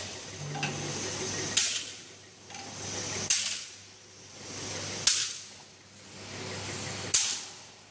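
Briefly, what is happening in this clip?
Automatic flat-surface labeling machine running.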